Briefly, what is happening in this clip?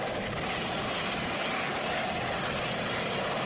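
Westland Sea King HAS.5 helicopter hovering low, its twin Rolls-Royce Gnome turboshaft engines and main and tail rotors running loud and steady, with a thin steady turbine whine over the rotor noise.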